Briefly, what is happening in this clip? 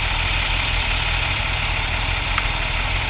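Motorcycle engine running steadily, holding the same pitch and level throughout, with traffic noise around it.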